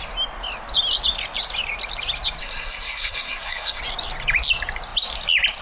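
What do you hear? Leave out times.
Several songbirds singing and chirping together.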